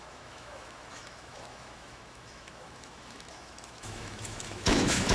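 Steady hiss of background noise, louder from about three and a half seconds in, then a loud blast about four and a half seconds in that dies away within a second.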